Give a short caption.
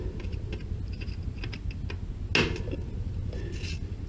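Sharp metallic knocks of a screwdriver set in the notch of a bicycle bottom-bracket lock ring being struck to turn and loosen the ring.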